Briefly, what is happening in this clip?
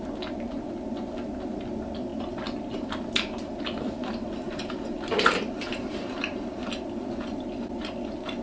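Close-miked chewing and wet mouth sounds as braised oxtail meat is eaten off the bone, scattered smacks and clicks over a steady low hum.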